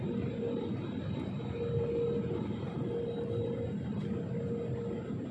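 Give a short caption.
Airliner cabin noise: a steady low rumble of the jet engines and airflow heard from a seat over the wing during the approach to landing.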